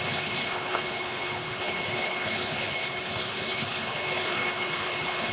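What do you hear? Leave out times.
Canister vacuum cleaner running steadily with a constant motor whine as its floor head is pushed back and forth over a thick-pile rug.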